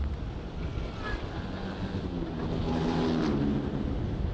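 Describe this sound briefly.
Wind rushing over the microphone of a motorcycle riding along a road, with a steady low rumble.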